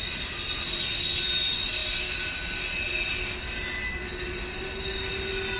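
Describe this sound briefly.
Freight train rolling past.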